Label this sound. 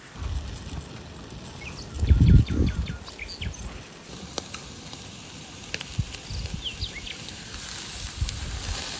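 outdoor ambience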